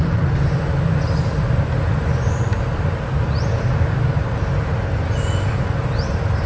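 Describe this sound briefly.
Forest ambience.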